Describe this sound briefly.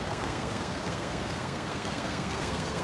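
Shallow stream flowing steadily, a constant rush of moving water.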